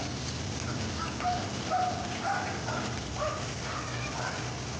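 Food sizzling in oil in a wok over a wood fire, a steady hiss. A dog barks repeatedly in the background, short calls every half second or so.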